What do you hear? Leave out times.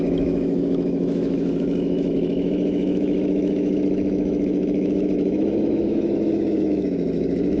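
Traxxas TRX-4 Defender RC crawler's electric motor and gearbox whining at steady crawling speed.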